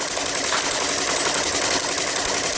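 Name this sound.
airsoft gun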